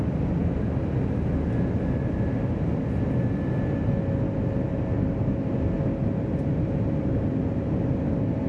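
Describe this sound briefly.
Airliner cabin noise on the approach to landing, heard from inside the cabin: a steady rumble of jet engines and airflow.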